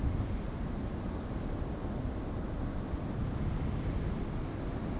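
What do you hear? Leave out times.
Wind rushing over the microphone of a camera flying with a paraglider: a steady, dense rush of airflow, heaviest in the lows, swelling and easing slightly.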